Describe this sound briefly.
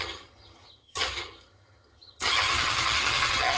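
Honda CB250 motorcycle's electric starter on a jump pack: three brief stabs.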